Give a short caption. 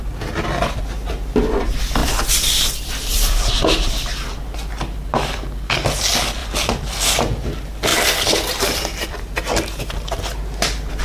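A large folded paper insert is handled and unfolded on a wooden tabletop, giving irregular rustling and crinkling of paper with a few sharp clicks and taps.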